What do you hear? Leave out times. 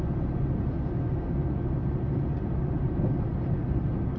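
Running noise of a Super Hokuto diesel limited-express train heard from inside, a steady rumble of the train on the rails.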